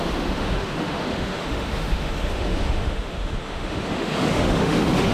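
Small waves breaking on a shingle beach: a steady wash of surf that swells as a bigger wave breaks near the end. Wind on the microphone underneath.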